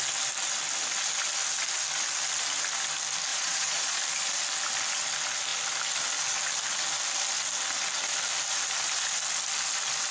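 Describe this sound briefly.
Mini chicken-and-vegetable shashlik sticks deep-frying in hot oil in a pan: a steady sizzle with fine crackling from the bubbling oil.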